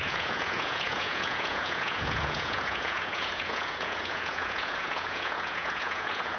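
Audience applauding steadily, a roomful of people clapping, fading away just after the end.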